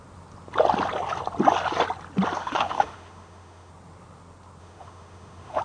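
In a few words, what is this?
water splash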